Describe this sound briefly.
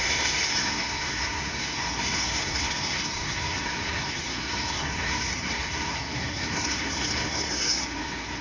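Stationary power saw running steadily while its blade cuts through a small hardwood block.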